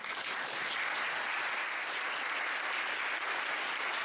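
Audience applauding: dense, steady clapping that starts suddenly and keeps going.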